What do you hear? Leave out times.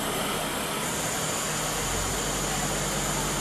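CNC lathe turning a brass fitting: a loud, steady machining noise with a thin high whine and a low hum.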